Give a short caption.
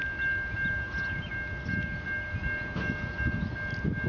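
A railroad crossing bell rings steadily while the gates are down and the lights flash, over the low rumble of locomotives approaching.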